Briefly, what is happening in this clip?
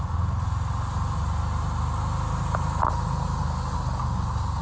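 Motor vehicle running with a low engine rumble and a few sharp knocks and rattles.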